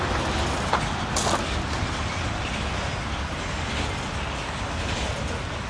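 Freight cars of a slow-moving train rolling by on the rails: a steady low rumble, with two brief sharp noises about a second and a second in.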